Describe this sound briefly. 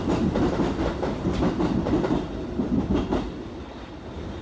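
A Keikyu 1000-series electric train runs in past the platform, wheels clacking over rail joints, its motor whine falling in pitch as it slows. After a quieter lull with a steady high-pitched hum, a Keikyu 1500-series train pulls away: its motor whine rises and the wheels clack over joints more and more densely.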